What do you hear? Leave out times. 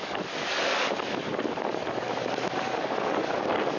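Wind buffeting the microphone over rushing water and choppy waves from on the water.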